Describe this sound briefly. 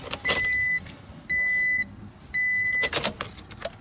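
Toyota Tacoma started with the key: three short dashboard beeps and a click or two as the key turns.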